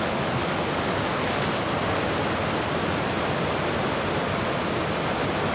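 Waterfall rushing steadily: an even, unbroken hiss of falling water.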